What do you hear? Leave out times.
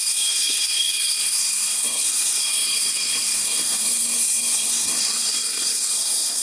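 Power drill with a paddle mixer running steadily at speed, stirring a thick slurry of floor-leveling cement in a plastic bucket, with a high motor whine.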